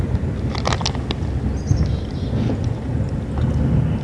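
Wind buffeting the phone's microphone with a steady low rumble, and a few short clicks about a second in.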